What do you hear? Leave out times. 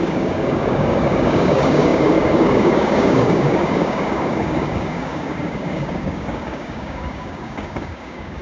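Metre-gauge electric locomotive and its passenger coaches running past on the station track.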